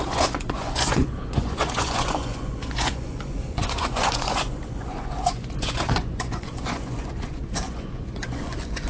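Foil trading-card packs crinkling as they are lifted out of a cardboard hobby box and stacked, with intermittent light taps and scrapes of the cardboard.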